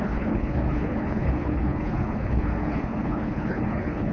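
Trolley-style bus engine running with a steady drone as it rolls by in street traffic, over a low rumble.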